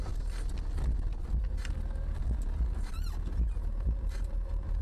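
Car driving on a snowy road, heard from inside the cabin: a steady low rumble of road and engine noise, with scattered ticks and a short wavering squeak about three seconds in.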